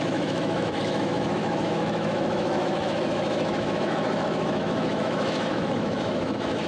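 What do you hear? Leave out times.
The EMD 567 two-stroke V16 prime mover of a GP9RM road-switcher locomotive roaring under load as the locomotive reverses, with the rolling noise of freight car wheels on the rails.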